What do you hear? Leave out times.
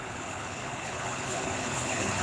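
Freightliner Class 66 diesel-electric locomotive approaching with its EMD two-stroke V12 engine running.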